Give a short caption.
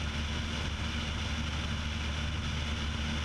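Piper Pacer's piston engine and propeller running steadily in flight, a constant low drone under airflow noise rushing past a camera mounted outside on the wing strut.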